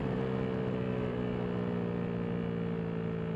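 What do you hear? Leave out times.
Single-cylinder Honda XRM fi motorcycle engine, bored out to 62 mm and running a racing ECU, holding steady high revs while cruising at speed in fourth, its top gear.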